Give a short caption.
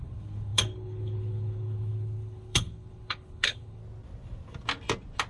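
Hammer tapping on a socket extension rod pushed up against the rusted steering intermediate shaft of a 1991 Ford Mustang, driving it out of the steering rack.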